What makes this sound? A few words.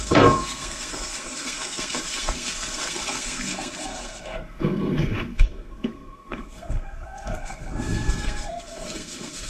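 rubbing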